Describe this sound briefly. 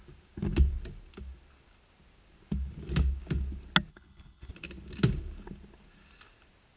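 Dry sticks and twigs being handled and snapped.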